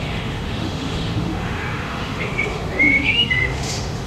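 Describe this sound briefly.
Rose-ringed parakeets calling: many short calls that slide up and down in pitch, scattered throughout and sometimes overlapping, over a steady low background rumble.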